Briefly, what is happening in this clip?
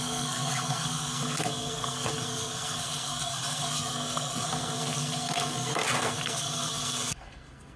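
A toothbrush scrubbing a rusty, paint-cracked metal license plate: rapid rasping back-and-forth strokes of bristles on metal, with a few sharper clicks.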